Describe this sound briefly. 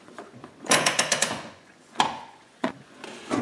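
The hard plastic centre console of a 2011 Hyundai Elantra Touring rattling and knocking as it is lifted and worked into place by hand.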